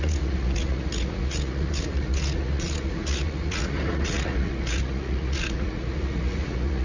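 Ratchet wrench with a 10 mm socket clicking as it tightens the nut on a car battery's positive terminal clamp. There are about a dozen strokes, roughly two a second, that slow and stop about five seconds in.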